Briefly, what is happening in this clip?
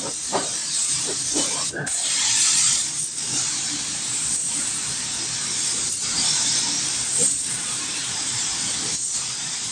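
Gravity-feed paint spray gun on compressed air, hissing as it sprays paint.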